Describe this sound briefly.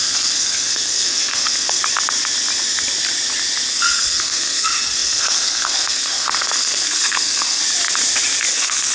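Rural outdoor ambience: a steady high insect drone.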